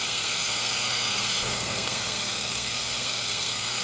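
Handheld fiber laser welder laying a butt weld with stainless steel filler wire on galvanized steel at 1000 watts: a steady hiss of the weld and its gas flow, a little brighter about one and a half seconds in.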